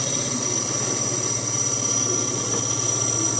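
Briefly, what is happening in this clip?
RC propeller spun by an electric motor on a thrust test rig, running steadily with a high-pitched whine over a low hum.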